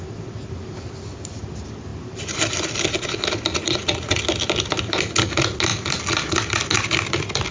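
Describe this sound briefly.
A clear plastic stick rapidly stirring and whipping white candy mixture into foam in a small plastic toy sink basin: a fast, continuous run of clicking taps and scrapes against the plastic.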